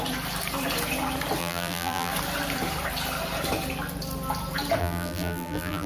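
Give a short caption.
A plastic spatula stirring a thick, wet batter of blended chicken, soaked bread and egg in a glass bowl: soft wet squelching with small ticks of the spatula on the glass.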